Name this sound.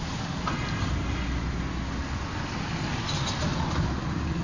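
chisel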